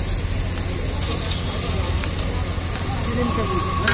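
Hot oil sizzling steadily on a gas-fired flat iron griddle as cooking oil is poured on, over a low steady hum. A sharp tap about four seconds in, as an egg is cracked to be fried.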